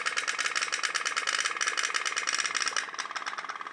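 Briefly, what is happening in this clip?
Candle-fired tin pop-pop boat running.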